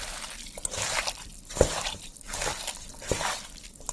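Hands kneading sliced beef and onion in olive oil and spices in a stainless steel bowl: wet squelching and rustling in quick repeated strokes, with two sharper knocks about one and a half and three seconds in.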